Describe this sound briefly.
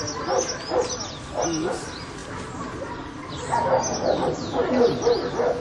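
A dog barking repeatedly in runs of short barks, with birds chirping high above it.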